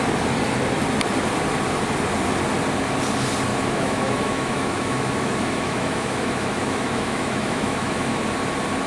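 Steady room hum of a running cooling fan, with a faint steady high whine over it.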